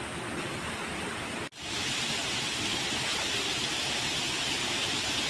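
Steady rush of running water. It cuts out for an instant about one and a half seconds in, then carries on a little louder and brighter.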